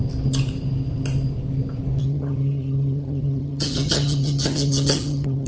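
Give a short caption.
A person drinking from a plastic tumbler.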